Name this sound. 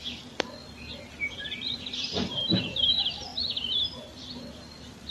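birds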